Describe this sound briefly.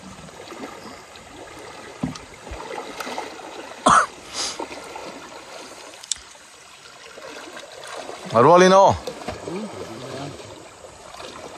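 Irregular splashing and sloshing of river water as people wade waist-deep and haul in cast nets.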